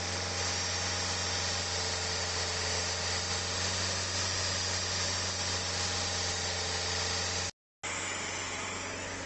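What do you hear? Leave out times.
Saab 9-3 diesel engine running steadily at a held raised idle of about 2000 rpm while carbon-cleaning fluid is sprayed into the intake ahead of the turbo.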